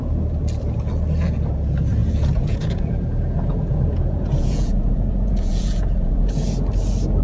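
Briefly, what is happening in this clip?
An off-road vehicle's engine runs low and steady as it drives slowly through tall dry reeds, with stalks ticking and scraping against the body now and then.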